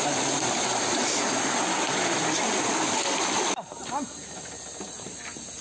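Shallow river rushing over rocks, a steady hiss, which cuts off abruptly a little under four seconds in, leaving a steady high-pitched insect chorus.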